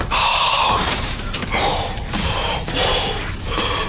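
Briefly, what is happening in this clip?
A person gasping and breathing hard in a run of ragged breaths, with a few faint clicks in between.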